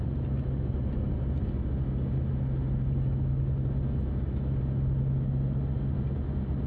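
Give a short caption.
Steady car-cabin noise while driving at low speed: a low engine and road hum over even tyre noise.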